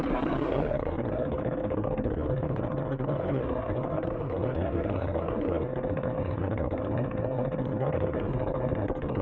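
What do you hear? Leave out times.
Dirt bike engine revving up and down on a rough single-track trail.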